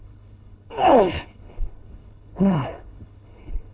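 A man's voiced exhalations of effort, two of them about a second and a half apart, each falling in pitch, as he strains through a floor exercise.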